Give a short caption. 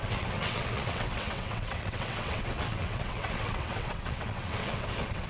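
Loaded covered hopper cars of a heavy freight train rolling slowly past, their steel wheels clicking on the rails. Under them runs a steady low drone from the EMD SD70ACE locomotives' two-stroke 710 diesels, working hard to haul the train up the grade.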